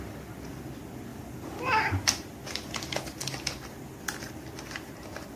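A long-haired cat meows once, briefly, about one and a half seconds in, then a run of quick, small clicks as it licks at a squeezable cat treat tube.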